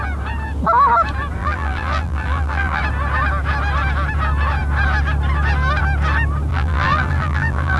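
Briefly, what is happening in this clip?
A flock of Canada geese honking overhead as they circle in to land.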